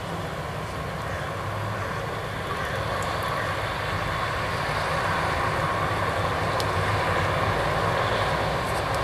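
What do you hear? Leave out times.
Street traffic: cars passing with a steady hum of engines and tyres that swells and fades slowly.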